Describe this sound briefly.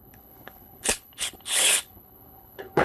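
Tools and carburetor parts being handled on a wooden workbench.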